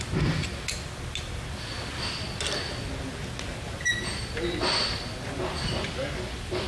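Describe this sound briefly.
Screwdriver driving the flathead screws that fasten a steel trip plate to a threading machine's die head: scattered light metallic clicks and clinks, some with a brief high ring.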